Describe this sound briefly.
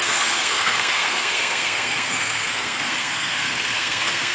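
Hornby OO-scale Flying Scotsman model locomotive running on its track.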